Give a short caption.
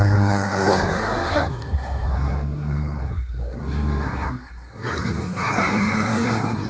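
Tata Tiago hatchback's three-cylinder engine revving hard under load as it climbs a steep dirt slope. The pitch rises and falls in surges.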